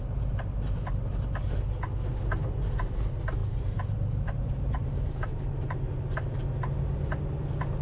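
Turn-signal indicator ticking steadily, about two ticks a second, over the low drone of the vehicle's engine heard from inside the cab.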